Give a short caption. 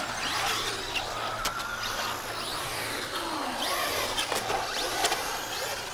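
Electric RC trucks driving around a concrete bowl, their motors whining in pitch sweeps that rise and fall again and again as the throttle is worked.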